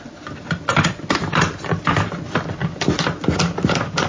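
Screw being driven into a metal wall-light bracket with a drill bit, giving a run of irregular light clicks and ticks, several a second.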